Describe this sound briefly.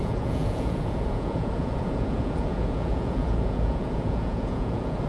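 Steady road and engine noise of a 1-ton truck cruising at highway speed, heard from inside the cab, strongest in the bass.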